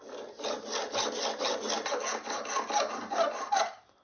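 Hacksaw cutting through a steel bolt held in a vise, fast back-and-forth scraping strokes, taking the threaded end off to leave the plain shank. The sawing stops about four seconds in as the cut finishes.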